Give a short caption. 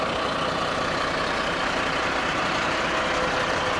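Mercedes-Benz Atego 1324 fire engine's diesel engine idling steadily.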